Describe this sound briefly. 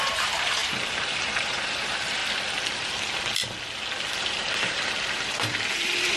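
Oil and meat juices sizzling steadily in a metal roasting tray on the hotplate of a wood-fired cook stove as butterflied chicken and lamb are seared before roasting.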